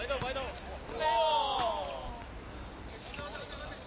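Footballers shouting to each other on the pitch, one long call falling in pitch about a second in, with a sharp thud of the ball being kicked.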